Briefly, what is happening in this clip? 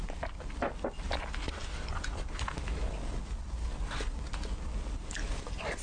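Close-miked eating sounds from a taro mille-crêpe cake: soft chewing and irregular mouth clicks, with a spoon scraping through the cream cake, over a steady low rumble.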